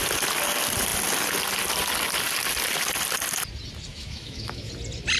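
A steady hiss of spraying water that cuts off suddenly about three and a half seconds in, followed by a couple of short bird chirps near the end.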